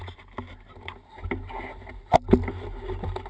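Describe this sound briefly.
Wind rumbling on the microphone, with irregular knocks and rubbing from the camera being handled.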